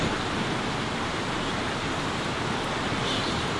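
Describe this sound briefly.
Steady rushing of a valley stream flowing over rocks.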